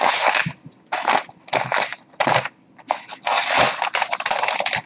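Brown kraft packing paper being pulled out and handled, crinkling in a few short bursts and then a denser run of rustling and crackling, loudest a little before the four-second mark.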